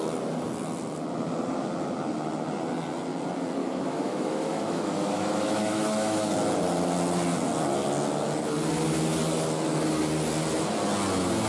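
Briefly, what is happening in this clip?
Several 150cc four-stroke underbone racing motorcycles revving hard as they pass at racing speed, their engine pitch rising and falling again and again through the gears.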